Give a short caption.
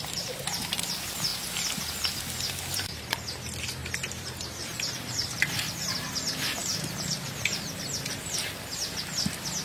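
Hot oil crackling and sizzling in a wok, a dense, rapid patter of small pops.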